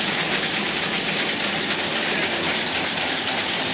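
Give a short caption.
Brush tufting machine running at speed, a fast, even mechanical clatter as it punches bristle tufts into a plastic broom head.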